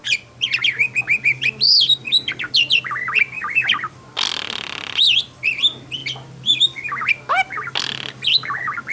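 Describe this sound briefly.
Budgerigar warbling: a long, fast run of chirps, whistles and chatter, with a few harsh scratchy notes mixed in, in which the budgie imitates a canary's whistling.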